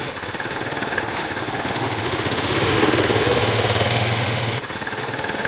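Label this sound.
engine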